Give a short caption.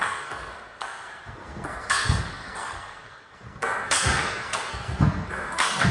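Table tennis rallies: the ball clicking off rackets and a Donic table in quick runs of hits.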